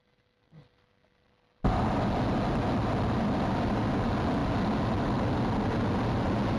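Hot air balloon's propane burner firing: a loud, steady blast that cuts in suddenly about one and a half seconds in and holds.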